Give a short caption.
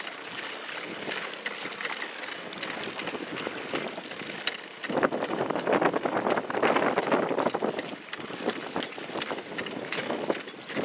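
Choppy water splashing and slapping against a small inflatable boat's hull as it moves, with wind on the microphone.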